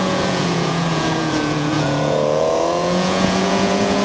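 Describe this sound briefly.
Sport motorcycle engine at high revs on track, heard onboard with wind rush, its pitch rising and falling with throttle and gear changes.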